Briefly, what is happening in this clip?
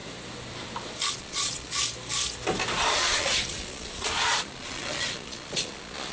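Fish being prepared with a knife on a cutting board: a run of short rasping scrapes and a few knocks, over a low steady hum.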